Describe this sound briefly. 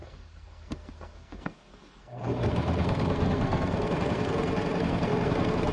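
Janome 2212 domestic sewing machine stitching fabric in several runs.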